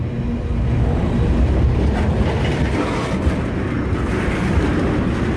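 Railcars of a passing train rolling by close at hand, a steady low rumble of wheels on track.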